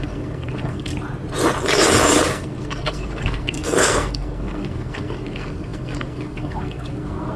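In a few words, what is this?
slurping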